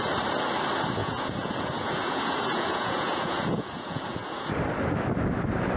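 Storm wind and driving rain, a steady roaring hiss. About four and a half seconds in it gives way to gusty, rumbling hurricane wind buffeting the microphone.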